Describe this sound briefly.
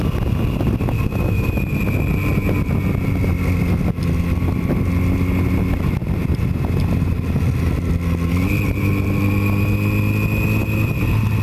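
Motorcycle engine running at steady road speed, heard from on the bike with constant wind and road rush.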